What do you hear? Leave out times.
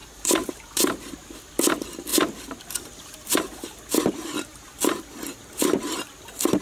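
Cleaver chopping on a wooden cutting board through ginger and red chilies.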